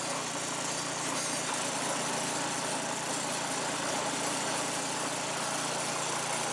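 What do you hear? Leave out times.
A 22-inch Yard Machines (MTD) snowblower's small gasoline engine running steadily on a test run, with the auger, impeller and drive wheels working after the broken plastic cable clamp was replaced.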